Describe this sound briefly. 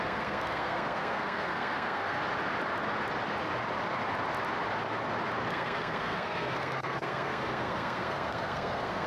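Steady road and wind noise of a moving car, with its engine running low underneath.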